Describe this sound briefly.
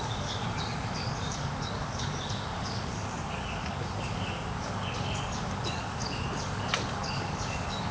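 Small birds chirping and calling over and over, faint against a steady low outdoor background noise.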